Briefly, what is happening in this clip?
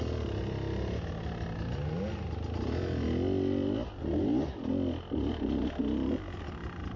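Enduro dirt bike engine revving up and down in repeated bursts on a steep rocky climb.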